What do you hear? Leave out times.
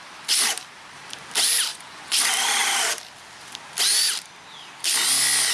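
Cordless drill motor driving a 65 mm bit in high gear, in repeated stop-start runs.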